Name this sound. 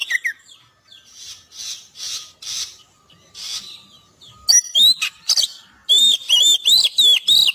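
magpie-robin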